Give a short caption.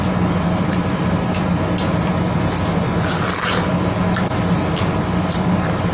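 Biting into and chewing slices of yellow watermelon, with about eight short, louder bites at irregular moments. A steady low hum runs underneath.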